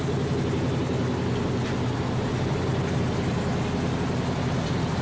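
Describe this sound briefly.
1937 Cadillac engine idling steadily.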